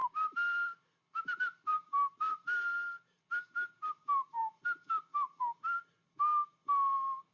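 A man whistling through pursed lips, freshly licked to help the sound: a quick run of short, breathy notes stepping up and down in pitch, ending on a longer held note that sinks slightly.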